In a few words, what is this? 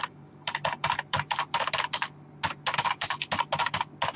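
keyboard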